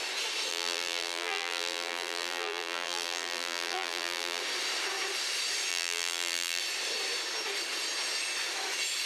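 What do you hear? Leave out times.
Coal hopper cars of a freight train rolling past with steady wheel-on-rail noise. A continuous high-pitched wheel squeal runs over it, with faint clicks as the wheels cross rail joints.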